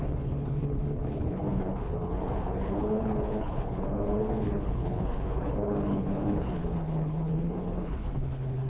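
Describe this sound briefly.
Nissan Silvia S15's engine heard from inside the cabin, revving up and down over and over as the car is driven around the track.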